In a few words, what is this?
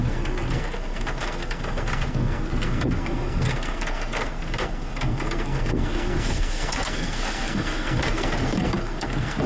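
rain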